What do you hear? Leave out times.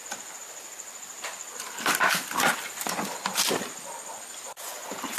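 A circuit board and multimeter test probes being handled on a wooden workbench: a quiet stretch.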